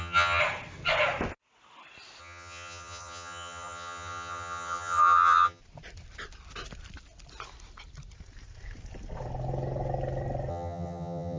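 Several animal calls in turn: three short yelping calls at the start, a loud brief cry around four and a half seconds in, and a long low call with a steady pitch near the end.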